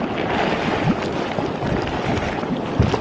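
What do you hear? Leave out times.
Geothermal mud pots and mud volcanoes bubbling and gurgling: an irregular run of small pops and blurps over a steady rushing noise of venting gas and steam.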